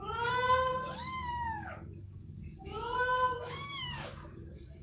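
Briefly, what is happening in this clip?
Newborn kittens mewing over and over, short high cries that rise and fall in pitch, while they jostle for a teat to suckle: hungry cries of kittens competing to nurse.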